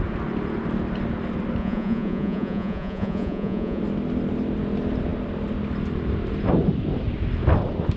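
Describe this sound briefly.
Steady road-traffic noise with vehicle engines running, heard while cycling along a road.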